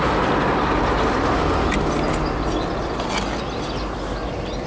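A pond UV clarifier lamp being slid out of its cardboard packaging tube: a soft scraping hiss that fades away, with a few light clicks from handling.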